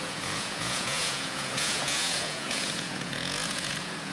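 Trials motorcycle engine running and being blipped on the throttle, its pitch rising and falling repeatedly as the bike works over rough ground.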